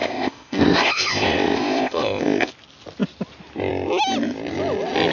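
Idaho pasture pigs vocalizing close up: long drawn-out grunts, with a high rising-and-falling call about a second in and a short lull about halfway through. The pigs are hungry and waiting to be fed.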